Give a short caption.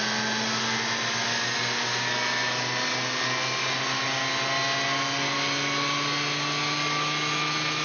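BMW 335i's N54 twin-turbo 3.0-litre straight-six running on a dynamometer.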